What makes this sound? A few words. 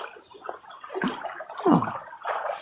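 fish splashing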